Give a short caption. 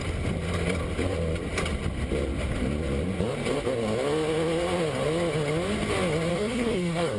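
Off-road race car's engine heard from on board at race pace, loud and continuous, its pitch rising and falling over and over as the throttle works across rough ground.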